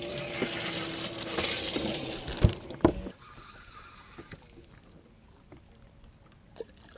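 Water splashing and rushing aboard a bass boat, over a steady hum, for about three seconds, ending in two sharp knocks. After that it drops to a quiet stretch with a few faint clicks.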